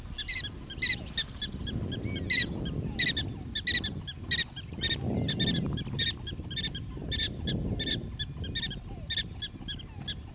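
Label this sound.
prairie dog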